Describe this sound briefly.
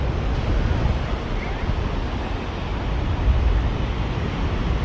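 Sea surf washing on a beach, a steady wash of noise.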